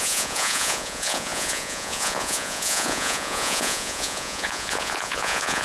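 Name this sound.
footsteps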